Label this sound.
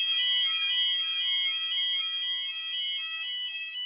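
fire alarm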